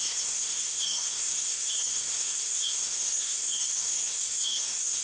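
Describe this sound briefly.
Handheld router on a bed-rail router sled running with a high steady whine as it skims about 1/16 inch off an oak panel.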